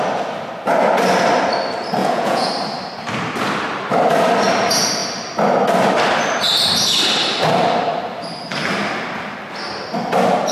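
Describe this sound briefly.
Softraquet rally in an echoing court: the ball knocked back and forth by racquets and bouncing off the wall and floor.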